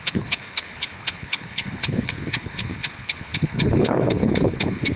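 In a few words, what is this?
impact sprinkler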